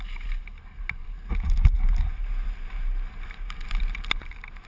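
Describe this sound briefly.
Mountain bike riding fast down a rough dirt trail, heard from a helmet-mounted camera. Wind buffets the microphone with a heavy rumble, and the chain, frame and tyres rattle and click sharply over the bumps.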